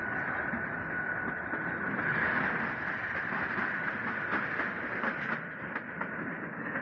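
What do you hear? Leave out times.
Kalka–Shimla narrow-gauge toy train running: a steady rumble and rattle of the carriages and wheels on the rails, heard from an open window.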